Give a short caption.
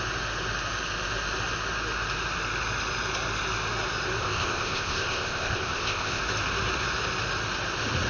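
JCB Fastrac 4220 tractor's 6.6-litre six-cylinder diesel engine running steadily, under a constant rushing noise.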